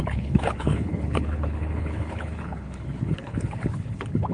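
Steady low rumble of wind on the microphone and water moving against a fishing boat's hull at sea, with a few small splashes.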